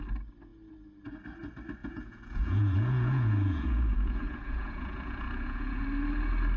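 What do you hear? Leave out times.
Race car engine heard from the open cockpit. It starts as a steady rush.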